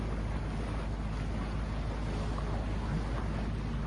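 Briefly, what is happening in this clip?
Wind buffeting the microphone in a steady low rumble, with water rushing and splashing against a small boat moving along the river.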